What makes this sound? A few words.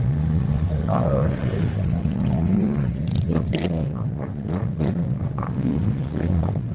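motorcycle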